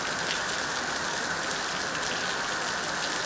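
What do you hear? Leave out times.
Heavy rain falling steadily on hard surfaces: an even hiss packed with countless fine drop ticks, without let-up.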